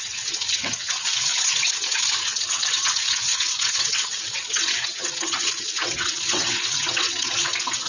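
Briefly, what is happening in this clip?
Breaded chicken fingers deep-frying in oil over a very low gas flame: a steady sizzling hiss full of fine crackles.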